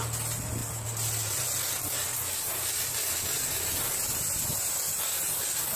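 Self-service car wash pressure wand spraying a soapy cleaning solution onto a car, a steady hiss.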